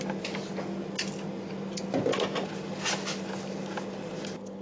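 Scattered clicks and knocks of a screwdriver and hands working cable conductors into the terminals of an RCD enclosure, over a steady low hum.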